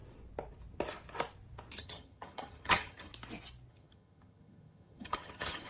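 Cardboard instant-pasta box being opened and handled by hand: a run of sharp clicks and scrapes of the card flaps, loudest about two and a half seconds in, then after a short lull denser rustling near the end.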